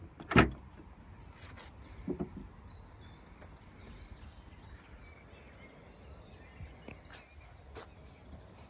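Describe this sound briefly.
Rear barn doors of a MINI Clubman worked by hand.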